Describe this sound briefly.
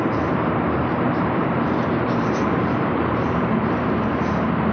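Steady rumble of vehicle traffic inside a road tunnel.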